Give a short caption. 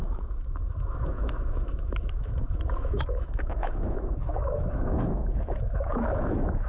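Water rushing and gurgling around a camera held under water, heard muffled, with many scattered clicks and knocks.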